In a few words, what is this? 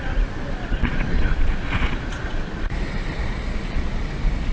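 water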